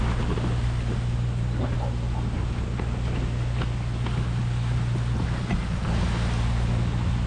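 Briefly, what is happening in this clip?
Steady low engine drone of a running vehicle, constant throughout.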